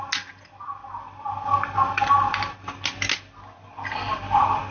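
Sharp plastic clicks and taps as an opened smartphone and its small charging-port board are picked up and handled for refitting. The loudest click comes just after the start, then a quicker cluster of about five clicks around the middle.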